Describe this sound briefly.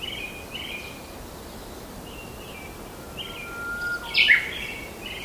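Small birds chirping in short repeated bursts over a steady outdoor hiss.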